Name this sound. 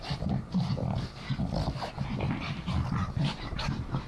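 dog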